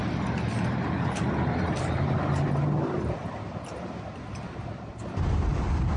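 Steady rumble of road traffic, with a low hum from a vehicle swelling about two to three seconds in and a few faint ticks. About five seconds in the sound changes abruptly to a louder, deeper rumble.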